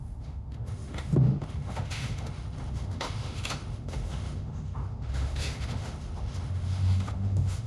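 Paper pages of an activity book being turned by hand: several short rustling swishes. One thump about a second in is the loudest sound.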